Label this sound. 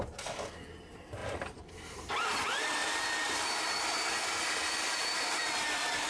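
drain snake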